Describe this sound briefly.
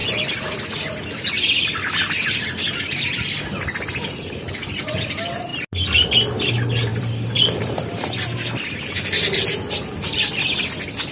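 A flock of budgerigars chattering and chirping continuously, a dense overlapping warble of many birds at once.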